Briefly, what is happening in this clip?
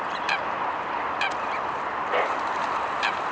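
Waterfowl calling: scattered short calls.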